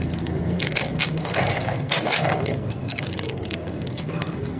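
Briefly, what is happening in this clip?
Plastic umbrella-shaped candy container being handled: several sharp plastic clicks and snaps, mostly in close pairs, as its green handle and cap are worked loose.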